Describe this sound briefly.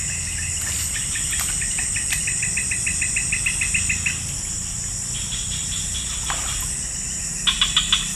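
Insects buzzing steadily at a high pitch.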